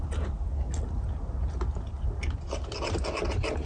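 Knife and fork clicking and scraping on a plate while cutting food, faint and scattered at first, then a quicker run of clicks near the end.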